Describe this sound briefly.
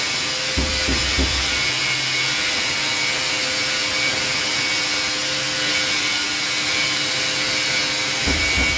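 Angle grinder with a 3D-printed 45° guide grinding a bevel along the edge of a ceramic tile, a steady loud grinding hiss, with a dust-extraction vacuum hose attached.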